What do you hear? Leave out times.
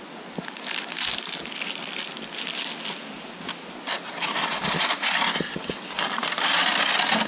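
Clear plastic packaging bag crinkling and a cardboard box being handled.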